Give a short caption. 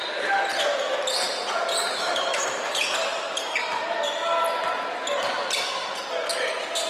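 A basketball being dribbled and bouncing on a hardwood gym floor during play, many sharp bounces in quick succession, with short high sneaker squeaks and indistinct shouting voices echoing in the large gym.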